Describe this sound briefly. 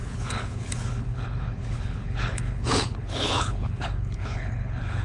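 Heavy snorting breaths and gasps from an angler straining against a large sturgeon on a bent rod, over a steady low hum.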